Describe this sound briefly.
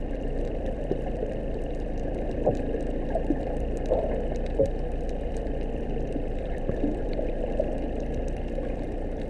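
Underwater ambience picked up by a camera in a waterproof housing: a muffled, steady drone of water with scattered short clicks and ticks.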